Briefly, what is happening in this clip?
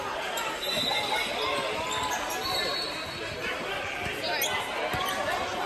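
Basketball game in a gym: a ball bouncing on a hardwood court, short high sneaker squeaks and players and spectators calling out, all echoing in the large hall.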